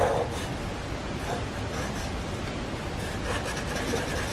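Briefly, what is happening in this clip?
Black felt-tip marker rubbing and scratching on paper in faint, short repeated strokes as an eye is coloured in.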